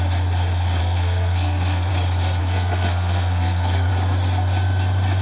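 Caterpillar D10T bulldozer's diesel engine running under load with a steady deep drone as the machine pushes rock.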